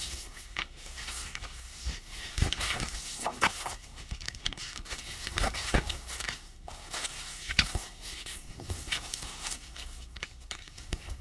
This is a mix of 3 different people turning book pages, like say in a library.
multiple, page, pages, turning